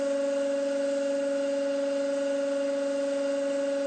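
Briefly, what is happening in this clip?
Hydraulic press running under load as its ram bears down on a bicycle crank's pedal, a steady pitched hum that does not change.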